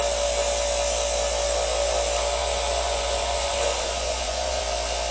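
Chef's Choice 110 electric knife sharpener running steadily while a knife is drawn through its finest, final-edge stage: a motor hum with hardly any grinding sound, since little metal is being taken off. A thin steady tone drops away about three and a half seconds in.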